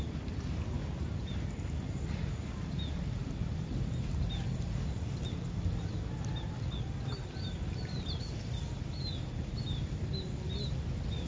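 Rural outdoor ambience. Short, high, repeated chirps from a small bird come more often in the second half, over a low steady rumble and a faint steady high whine.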